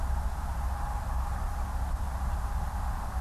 Moorlinse, Berlin Buch - near the pond, ambience
04:19 Moorlinse, Berlin Buch
23 December 2020, ~04:00